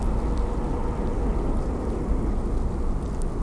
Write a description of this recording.
microphones close to busy anthill (Formica rufa), evening rush hour, traffic noise from nearby Berliner Autobahnring A10, helicopter. A strange mixture. (Tascam DR-100 MKIII, DPA4060)